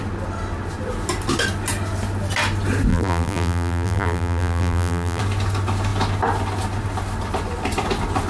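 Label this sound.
kitchen utensils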